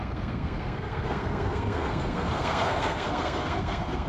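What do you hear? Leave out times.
Jet noise from a Southwest Boeing 737's CFM56 turbofans as the airliner passes low on final approach.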